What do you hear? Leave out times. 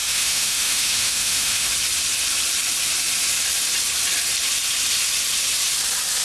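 Food sizzling steadily in a hot pan.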